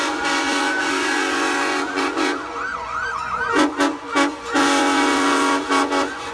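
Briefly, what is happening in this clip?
Fire truck sirens wailing, rising and falling.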